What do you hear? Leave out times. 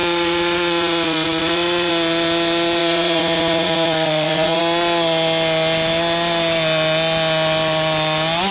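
Ported Stihl 661 two-stroke chainsaw with a 28-inch bar, full-comp chain and 10-pin rim, ripping through a big log. The engine holds a steady high pitch under load in two long cuts, and revs freely up and down between them.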